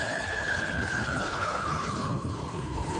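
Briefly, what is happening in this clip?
Police siren wailing.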